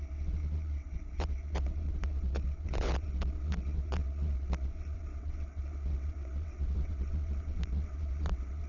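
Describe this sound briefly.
Steady low wind and road rumble picked up by a camera mounted on a racing bicycle moving at speed.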